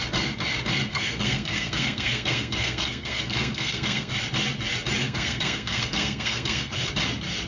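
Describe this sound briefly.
Homemade motor-driven power hacksaw cutting a steel square tube, the blade rasping back and forth in a steady, even rhythm of strokes.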